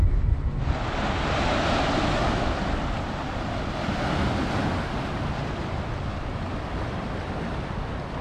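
Lake Ontario waves washing onto the shore, a dense rushing that starts abruptly about half a second in and swells twice, with wind rumbling on the microphone.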